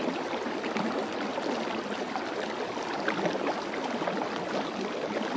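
Continuous splashing, trickling water noise, full of small irregular crackles.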